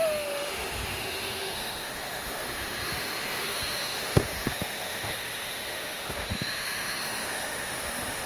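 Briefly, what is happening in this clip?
Electric chainsaw running steadily, a high motor whine that wavers slightly in pitch over a constant rushing noise.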